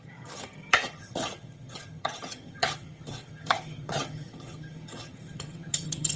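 Metal fork and spoon stirring dry flour in a ceramic dish, with irregular scrapes and clinks of the metal against the dish.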